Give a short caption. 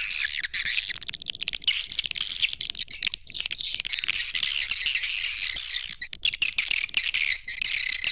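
Swiftlet caller sound: a loud, dense, unbroken chorus of high swiftlet twittering, of the kind played from tweeters to lure swiftlets into a bird house.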